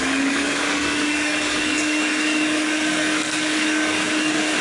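Electric hand mixer running with a steady motor whine, its beaters whipping cold cream and icing sugar in a stainless steel bowl.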